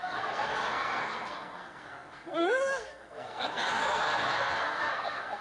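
Audience laughing in two waves, the second starting about three and a half seconds in. A single short vocal cry comes between them, about two and a half seconds in.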